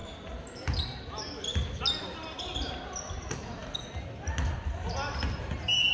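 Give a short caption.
Indoor basketball play on a hardwood sports-hall floor: the ball bounces a few times at irregular intervals, shoes give short high squeaks on the court, and players call out, all echoing in the large hall.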